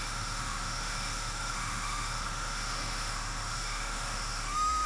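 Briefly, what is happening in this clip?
A land-clearing machine's engine and hydraulics running steadily under load while pushing debris, with a wavering whine.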